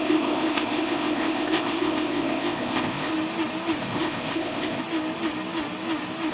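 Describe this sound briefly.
Countertop blender running at full speed, crushing ice and strawberries with milk into a smoothie.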